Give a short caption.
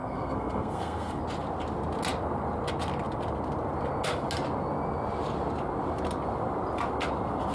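Air rifles firing on a range.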